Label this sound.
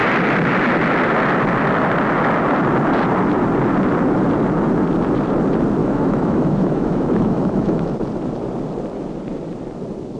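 nuclear explosion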